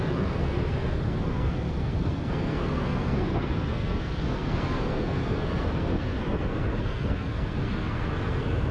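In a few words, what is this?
wind noise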